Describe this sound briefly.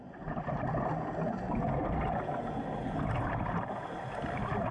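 BR45 45-lb hydraulic jackhammer hammering rapidly underwater, chipping concrete, heard through the water.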